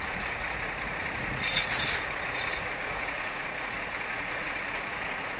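Semi-truck running in the street, a steady rumble and hiss, with a short sharp hiss of air about one and a half seconds in.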